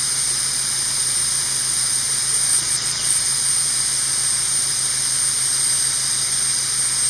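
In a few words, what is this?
insects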